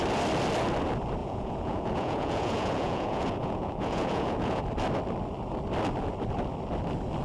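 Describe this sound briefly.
Wind rushing over the microphone of a motorcycle-mounted camera at road speed, with the motorcycle's engine and tyre noise running underneath.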